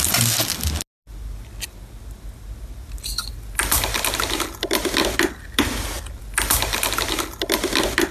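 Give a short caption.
Hands squeezing a stiff layered sponge in about five long squeezes. After a cut, aluminium foil over a mound of slime crinkles and crackles in sharp clicks as it is pressed.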